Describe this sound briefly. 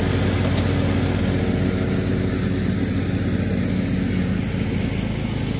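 Riding lawn mower's engine running steadily while mowing, its hum slowly growing fainter as the mower drives away.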